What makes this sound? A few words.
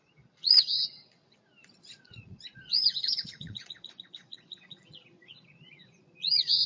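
bird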